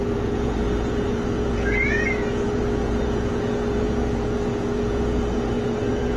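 A domestic cat gives one short, high chirp about one and a half seconds in, over a steady background hum with two low tones. The hum cuts off abruptly at the end.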